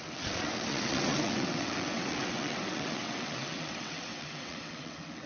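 Ocean surf breaking on a sandy beach: a wave's wash swells about half a second in, then slowly fades.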